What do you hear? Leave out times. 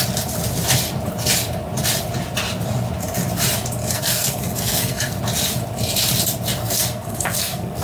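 Knife chopping spring onion and chili on a wooden chopping board.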